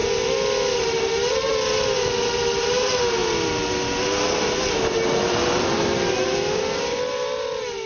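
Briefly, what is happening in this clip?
Quadcopter's four Cobra 2208 2000kv brushless motors spinning 6x4.5-inch props, a steady whine of several close pitches that rise and fall together with the throttle.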